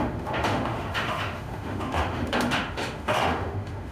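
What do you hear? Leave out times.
Screwdriver working the screws of a Whirlpool dryer's door switch, giving irregular clicks and knocks against the door-opening panel as the switch is taken out. A steady low hum runs underneath.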